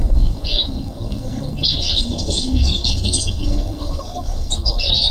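Small songbirds chirping in short, high calls, in three bouts: about half a second in, a denser run through the middle, and again near the end.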